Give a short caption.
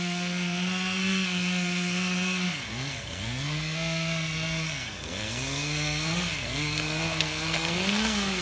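Two-stroke chainsaw running at high revs through a felling cut, its pitch rising and falling as it bogs under load and recovers.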